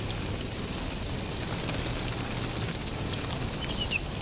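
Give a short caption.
Steady hiss of water spraying and falling on wet ground and leaves. Short, high bird chirps are scattered through it.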